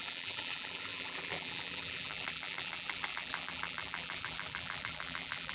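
Guajillo chile sauce sizzling with a steady hiss as it pours through a plastic mesh strainer into a hot frying pan. About two seconds in, quick regular scraping strokes begin as a utensil works the sauce through the sieve, roughly six or seven a second.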